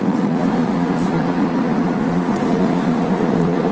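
Steady drone of a car driving through a road tunnel, heard from inside the cabin: engine and tyre noise with an even low hum.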